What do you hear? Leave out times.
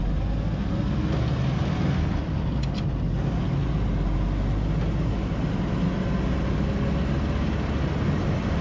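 1949 Willys CJ-3A's four-cylinder flathead engine running steadily under way on the road, with wind and road noise around the open Jeep.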